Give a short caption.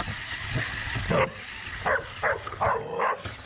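A dog barking and yipping over and over, short sharp barks coming close together, over the steady running noise of a remote-control car's motor.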